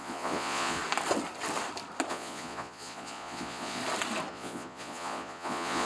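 Handling noise from a heavy boxed gun safe being walked and turned by hand: cardboard scraping and rustling, with a scatter of short knocks and scuffs.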